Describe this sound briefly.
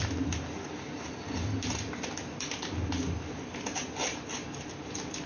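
Scissors snipping through a plastic popcorn packet.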